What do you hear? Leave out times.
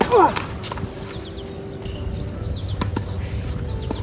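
Tennis serve.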